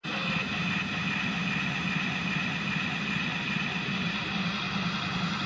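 Loud, steady rushing of a waterfall soundtrack played over loudspeakers, starting abruptly just after the beginning.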